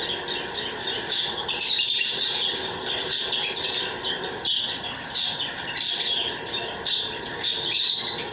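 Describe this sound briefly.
A mixed aviary of small cage birds chirping nonstop, with many short, shrill calls overlapping.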